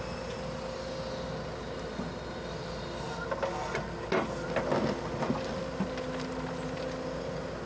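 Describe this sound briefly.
Tracked excavator running steadily, its engine and hydraulics giving a constant hum with a held tone.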